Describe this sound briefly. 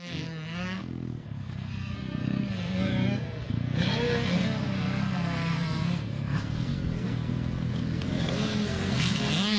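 Dirt bike engines revving up and down as riders go round a motocross track. Several bikes are heard at once, their pitch rising and falling with each throttle and gear change.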